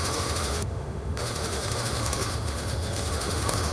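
Fixed-spool fishing reel on a spod rod being wound in fast, a rapid whirring tick of the rotor and gears, with a short break about a second in.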